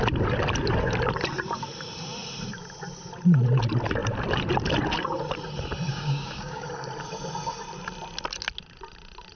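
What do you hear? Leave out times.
Scuba diver breathing through a regulator underwater.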